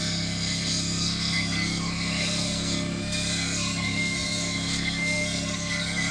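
Angle grinder grinding down the lip on the cut edge of a steel well casing: a steady, loud grinding rasp over the motor's hum.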